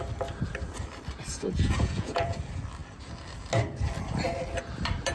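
Steel wrench clicking and knocking against a metal sprinkler fitting on a wheel line irrigation pipe as it is turned, with one sharp metal clank about two-thirds of the way through.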